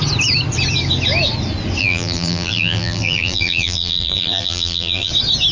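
Many caged white-eyes and other small songbirds chirping and calling over one another in short whistled notes. About three and a half seconds in, one bird starts a fast run of repeated chirps that lasts about two seconds. A low steady rumble of street traffic runs underneath.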